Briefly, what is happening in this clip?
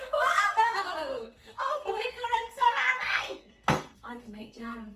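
A woman's voice in excited, wordless exclamations, her pitch sweeping up and down.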